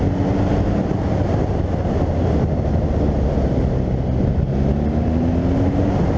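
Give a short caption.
BMW R1200GS boxer-twin engine under way, its pitch rising several times as the bike accelerates out of bends and dropping back as the throttle closes, over a steady rush of wind noise on a helmet-mounted camera.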